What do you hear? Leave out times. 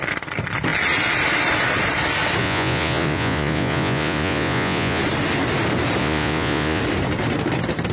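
Kerala temple fireworks (vedikkettu) going off in a continuous barrage: rapid bangs packed so close they merge into a steady roar.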